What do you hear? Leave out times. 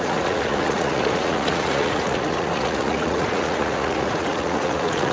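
Steady rush of moving water, an even hiss with no distinct splashes.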